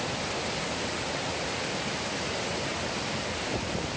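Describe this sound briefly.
White-water river rapids rushing over boulders below a dam's spillway, a steady, even rush of water.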